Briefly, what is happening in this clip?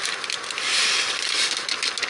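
Small portable gas stove hissing under a tin can of water as it heats toward the boil. Over it, a long run of sharp crackles and clicks from paper sachets being torn open and handled.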